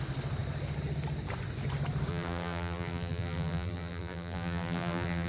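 An engine running steadily with a fast, even chug, over small waves washing on the sand.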